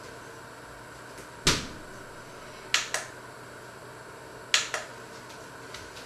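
Kitchen handling noises: one sharp knock with a short ringing tail, then two pairs of quick clicks a couple of seconds apart.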